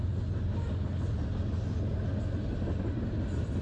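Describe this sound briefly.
Diesel freight locomotive passing close by.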